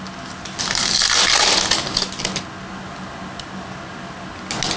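Foil trading-card pack wrapper crinkling and tearing for about a second and a half, then a single light click near the end.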